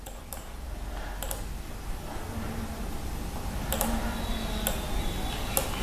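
Computer mouse clicking, about five faint separate clicks spread over several seconds, over a low room hum.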